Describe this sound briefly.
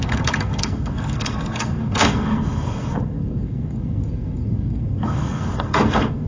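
HP DeskJet inkjet printer's mechanism clicking and clacking in irregular bursts as its carriage and gears move after new ink cartridges have been installed.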